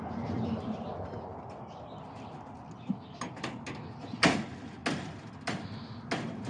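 A run of sharp knocks and bumps on wood and wire, starting about three and a half seconds in, the loudest near the middle: a rabbit climbing onto a wooden nest box inside a wire-mesh hutch.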